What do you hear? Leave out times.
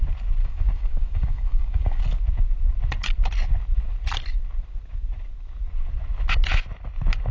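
Low rumble of wind and movement on a GoPro camera strapped to a walking dog's harness, with grass stems brushing and clicking against the camera now and then.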